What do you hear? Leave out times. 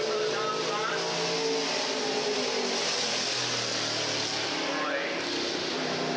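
Pro Stock dirt-track race cars' V8 engines racing around an oval, their pitch rising and falling as they accelerate down the straights and lift into the turns.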